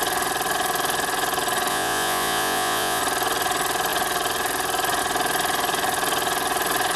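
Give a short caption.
Meiji air compressor running steadily, pumping up its tank, with the pressure rising from about 4 to about 7.5 kg/cm². The sound holds an even, constant hum and whine with no change in speed.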